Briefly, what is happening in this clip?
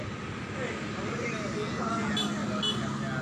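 Indistinct background talk from several people, carried over a steady low hum.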